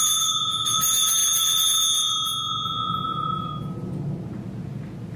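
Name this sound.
altar bell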